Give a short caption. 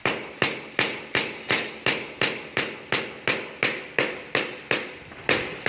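Rubber mallet tapping a large floor tile to bed it into wet mortar.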